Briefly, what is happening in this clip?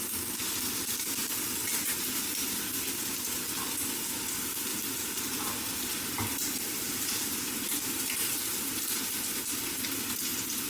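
Food frying in a pan: a steady sizzle with many scattered crackles.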